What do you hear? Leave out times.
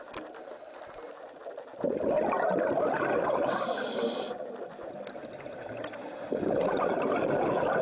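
Scuba diver breathing through a regulator underwater: a short hiss at each inhale.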